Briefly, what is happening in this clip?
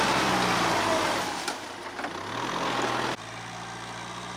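Kubota M6040SU tractor's diesel engine running under load while pulling a Maschio rotary tiller through wet paddy mud. Its pitch rises and falls with the load.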